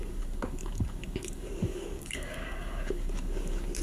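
Close-miked wet mouth sounds: chewing with lip smacks and small clicks, and a couple of soft low thuds about one and two seconds in.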